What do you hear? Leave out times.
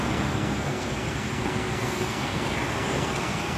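CAT 320D hydraulic excavator's diesel engine running steadily as the machine works.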